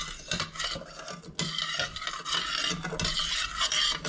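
Metal spoon stirring sugar into elderberry juice in a stainless steel pot, scraping the bottom in uneven strokes with a few light clinks against the pot, as the sugar is dissolved over the heat.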